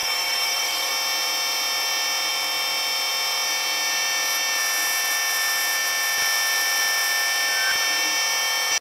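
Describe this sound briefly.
Small metal lathe running at steady speed while turning a round bar, with a steady whine of many tones.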